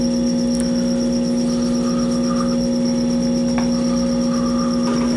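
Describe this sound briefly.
Taig lathe's electric motor and spindle running at a steady speed with a constant hum while a 7/16-inch drill bores into aluminium, the motor not slowing under the drilling load.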